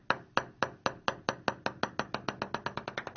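A table tennis ball dropped onto a hard surface and bouncing to rest. The bounces come quicker and quicker and fade, ending in a fast rattle.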